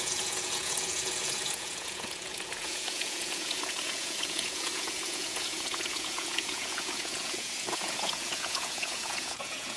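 Kitchen tap running a steady stream of water into a kimchi container full of brined dandelion greens, splashing into the water already in it, as the salt brine is rinsed out.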